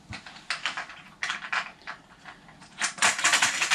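Plastic clicking and rattling as a toilet seat's nylon mounting bolts and nuts are fitted and turned by hand. A few separate clicks come first, then about three seconds in a dense run of rapid clicks, the loudest part.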